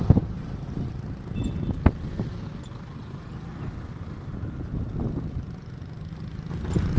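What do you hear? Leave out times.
Motorbike riding noise heard from on the bike: engine running with wind and road rumble.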